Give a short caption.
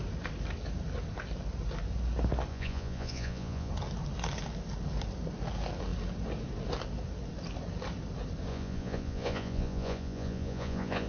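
Breaded fried capelin being bitten and chewed, close to the microphone: a steady run of crisp crunches and clicks.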